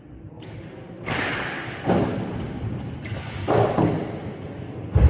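Impacts from inline hockey play: four hard knocks spread over about four seconds, each ringing out in the rink's echo, the last the heaviest and deepest.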